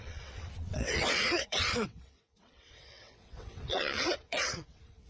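Two short, harsh vocal bursts from a man, like coughs or hard breaths, about one and four seconds in. A low rumble of microphone handling or wind runs beneath them.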